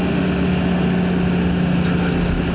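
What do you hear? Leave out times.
Kato mobile crane's diesel engine running steadily during a lift, its low note stepping up and down now and then as the crane works.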